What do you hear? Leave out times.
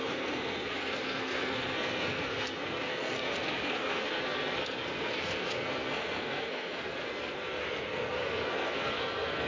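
Rio Grande EMD F9 diesel locomotives hauling a passenger train past, engines running with a steady drone over the rumble and clatter of wheels on rail.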